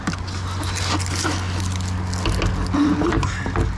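Handling noise of a plastic solar flood light being held and positioned against a wall: scattered clicks and light knocks, with a few heavier bumps near the end, over a steady low hum.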